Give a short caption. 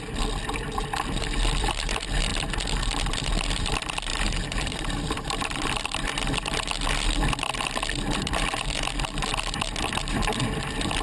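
Mountain bike ridden fast along a dirt trail: tyres crunching over dirt and roots, with a constant rattle and clatter of the bike over the bumps and a low wind rumble on the microphone.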